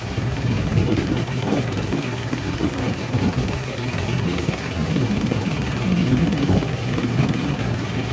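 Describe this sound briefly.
Tourist motorboat's engine running steadily while the boat is under way, under a constant rushing noise.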